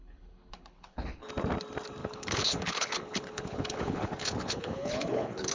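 Scaffold tubes and fittings knocking and clanking over a steady hum, starting suddenly about a second in.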